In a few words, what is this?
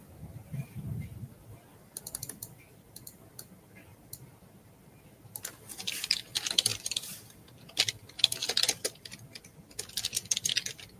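computer keyboard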